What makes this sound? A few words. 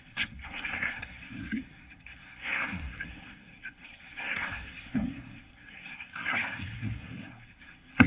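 canoe paddle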